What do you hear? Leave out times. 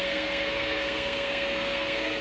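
Steady hum and hiss of a running electric fan, with one constant pitched tone over it.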